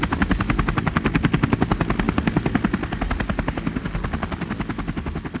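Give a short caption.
Aircraft noise heard from on board.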